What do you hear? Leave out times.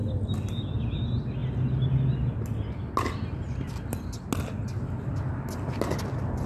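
Pickleball rally.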